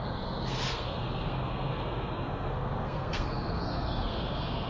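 Steady low hum of workshop background noise, with two brief, faint high-pitched hisses about a second and three seconds in.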